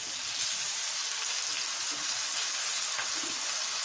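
Soaked chana dal (split chickpeas) sizzling in hot oil in a wok just after being poured in over frying bitter gourd and spices: a steady hiss with a few small crackles.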